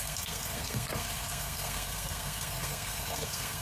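Eggplant omelette sizzling in a pan of oil, with scattered small crackles and one sharper pop about a second in.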